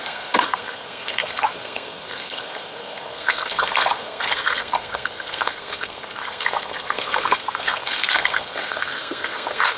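Hands groping and splashing in shallow muddy ditch water: a run of irregular short splashes and squelches, the sharpest just under half a second in.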